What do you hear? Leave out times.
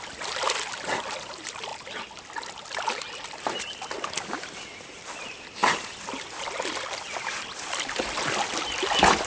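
A dog splashing into a pond and swimming, with water sloshing and sharp splashes throughout.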